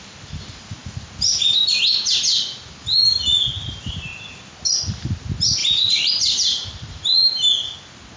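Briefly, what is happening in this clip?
Oriental magpie-robin singing.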